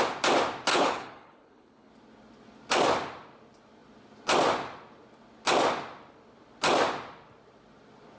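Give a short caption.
Smith & Wesson 5906 9mm semi-automatic pistol firing thirteen shots indoors, each a sharp crack with a short echoing tail. One shot.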